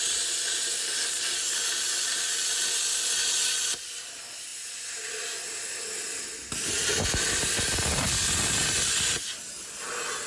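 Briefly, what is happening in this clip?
Bestarc BTC500DP plasma cutter cutting through the Jeep's steel frame rail, a steady high hiss of arc and air. It drops back and starts again several times.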